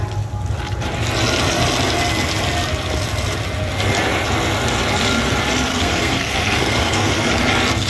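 Garden hose water stream spraying onto a stereo receiver's vented metal cover and the concrete around it: a steady hiss and spatter that starts about half a second in and stops shortly before the end.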